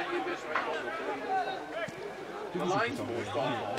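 Mostly speech: men's voices around an outdoor football pitch, with a male commentator starting to speak again near the end.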